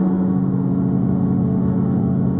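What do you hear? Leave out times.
Car engine running at a steady drone.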